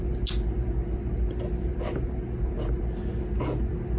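Painting knife faintly scraping thick oil paint on the canvas in a few short strokes, one sharper scratch about half a second in.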